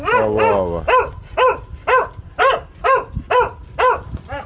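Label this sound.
dog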